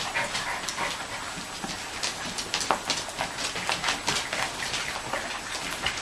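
A litter of 17-day-old schnauzer puppies giving faint, scattered squeaks and whimpers.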